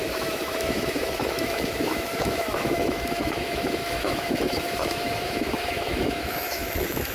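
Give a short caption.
Wind buffeting a phone's microphone while its holder jogs, a dense rumble with irregular jolts from the running.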